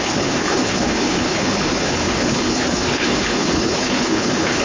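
A pan of sautéed mini cucumbers and tuna simmering on low heat: a steady sizzling hiss. A few light scrapes of a spatula against the pan come in the second half.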